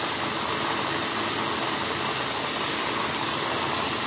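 Electric mini food chopper running steadily with its push-down top held, processing chocolate ganache: an even motor whine over a rushing noise with no change in speed.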